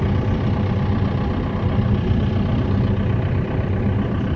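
Ice cream van's engine idling, a steady low drone.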